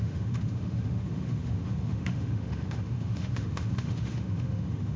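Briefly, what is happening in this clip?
Steady low rumble of a large drum fan running.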